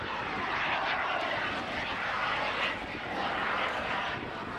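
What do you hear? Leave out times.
Small jet engine of an aerobatic jet glider running, a continuous rushing whine that swells and ebbs as the glider climbs vertically and tumbles.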